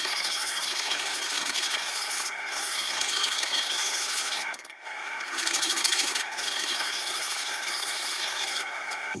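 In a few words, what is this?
file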